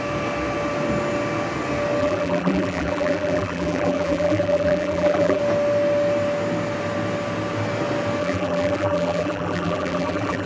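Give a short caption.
Vacuum cleaner running steadily with a constant whine over a rushing suction noise.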